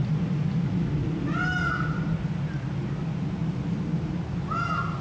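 Indian peafowl (peacock) giving two short nasal calls about three seconds apart, each lasting about half a second, over a steady low rumble.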